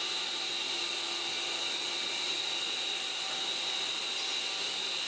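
Irrigation pump station's pump running steadily in fill mode, a constant mechanical rush with a steady high whine, pushing only a little water into the main line.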